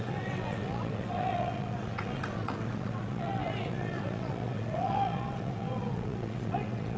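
Softball field ambience: scattered distant shouts and chatter from players and spectators over a steady low hum, with three sharp clicks in quick succession about two seconds in.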